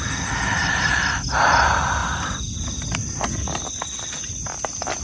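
Night insects, crickets among them, trilling steadily. A soft rustling runs for a couple of seconds near the start, and a few faint clicks follow.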